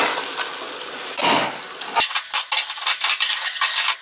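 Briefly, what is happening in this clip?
Lentil fritters (vadas) sizzling in hot oil in a steel pan while a wire mesh skimmer scrapes and clinks against it.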